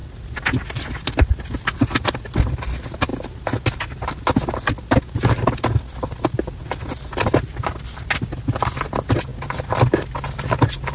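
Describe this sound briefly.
Photocards in plastic sleeves being handled and slid into the clear pockets of a ring-binder page: scattered light clicks and taps of card and plastic against the page and desk.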